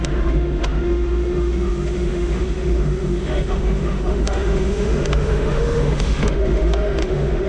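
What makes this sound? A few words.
e-bike motor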